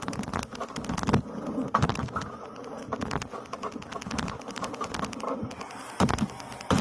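Irregular clicks, knocks and rustling close to the microphone as a steam iron and clothes are handled on an ironing board. The loudest knocks come about one and two seconds in and again near the end.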